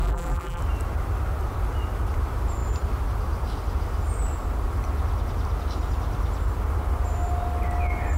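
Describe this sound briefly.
Low wind rumble on the microphone, with scattered short bird chirps and trills over it.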